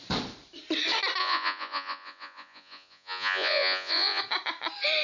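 Children laughing in a quick run of 'ha' sounds that fades out, then laughing again, after a soft thump near the start as they flop onto the bed.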